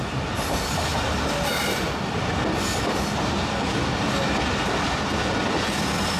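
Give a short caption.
Passenger train coaches running along the line: a steady rumble of wheels on rails with clickety-clack from the rail joints.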